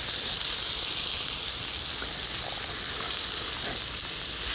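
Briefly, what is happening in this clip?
Seasoned redfish pieces frying in oil on a hot Presto electric griddle after being turned: a steady, light sizzle, with a few faint touches of the spatula.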